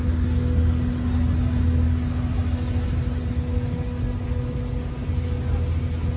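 The SS Moyie sternwheeler's engine running steadily under way: a low rumble with a constant hum.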